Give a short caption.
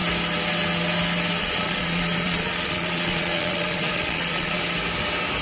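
Sawmill machinery running steadily.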